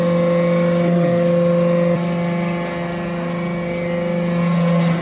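Hydraulic metal-chip briquetting press running, a steady mechanical hum with a strong low tone. The hum drops a little in level about two seconds in, and a brief knock sounds near the end.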